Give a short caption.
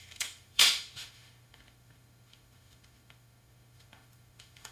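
Clear Scotch tape pulled off the roll and torn.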